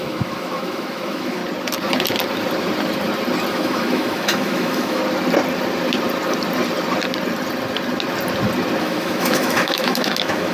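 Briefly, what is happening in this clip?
A plastic seasoning packet crinkling in short crackly bursts while granules are shaken out of it onto vegetables in a stainless steel pot, with scattered sharp ticks. A steady background hum runs underneath.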